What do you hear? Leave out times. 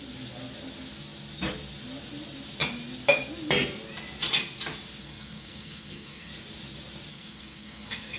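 Steel kitchen dishes and utensils clattering now and then.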